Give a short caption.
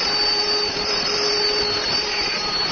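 CNC router spindle milling a wooden panel, with a shop vacuum running as its hose sucks up the chips at the bit. A steady, loud machine noise with a high whine that steps up and down in pitch now and then.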